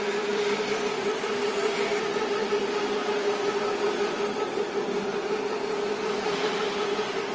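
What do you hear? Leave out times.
A honeycomb-board corner-rounding machine with a vertical band-saw blade runs with a steady hum.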